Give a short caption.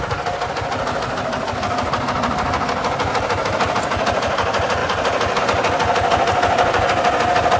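Kubota RT140 DI walking tractor's single-cylinder diesel engine running steadily with a rapid knocking beat as the tractor is driven across a field.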